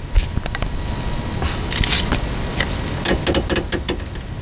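Irregular sharp clicks and crackles, with a quick run of several about three seconds in, over a faint hiss.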